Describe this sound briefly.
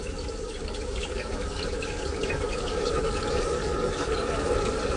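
Batter-coated garlic fritters deep-frying in a large wok of hot oil.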